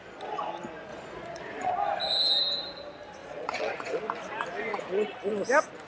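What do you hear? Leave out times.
Coaches and spectators shouting in a large arena hall while wrestlers hand-fight.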